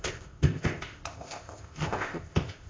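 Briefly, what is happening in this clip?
Thermaltake Riing 14 RGB case fans being unpacked by hand: plastic fan frames knocking and clicking against the box and a wooden desk, with packaging rustling, over a steady low hum. The knocks are scattered.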